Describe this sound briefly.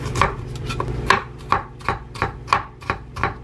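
Chef's knife chopping bell pepper on a wooden cutting board.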